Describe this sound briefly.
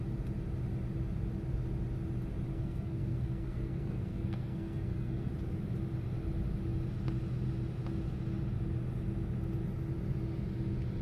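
Cabin noise inside an Airbus A319 taxiing: its IAE V2500 turbofan engines running at low taxi thrust, a steady rumble with a low, even hum.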